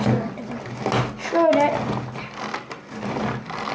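Pull-cord manual food chopper being worked: two sharp clatters about a second apart as the cord is yanked and the blades spin through chopped fruit, with a brief voice just after.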